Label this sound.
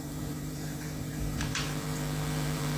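mains hum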